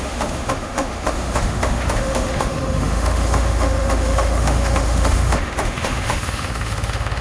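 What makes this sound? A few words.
tractor engine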